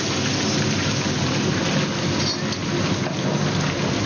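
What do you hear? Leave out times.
Fish frying in hot oil in a kazan: a steady sizzle and crackle of oil, changing abruptly in texture a couple of times.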